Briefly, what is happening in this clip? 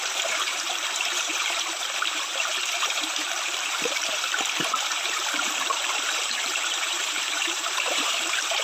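Shallow stream running over rocks.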